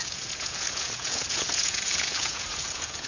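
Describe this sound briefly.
Wet outdoor ambience after rain: water trickling and dripping, with a scatter of small clicks and crunches.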